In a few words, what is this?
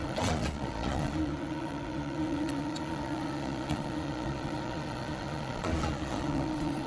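garbage truck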